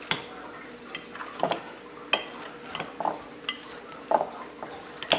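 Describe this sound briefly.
Metal potato masher pressing boiled potatoes in a glass bowl, with repeated irregular clinks and knocks as it strikes the bowl and soft squashing between them.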